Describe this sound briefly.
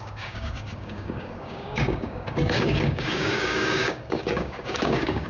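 Cordless DeWalt drill/driver with a socket spinning bolts out of the car's firewall.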